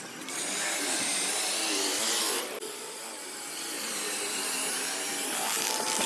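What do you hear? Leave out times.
Electric rotary polisher running with its foam pad buffing rubbing compound into a car's painted door panel: a steady motor-and-pad noise that eases off briefly a couple of times.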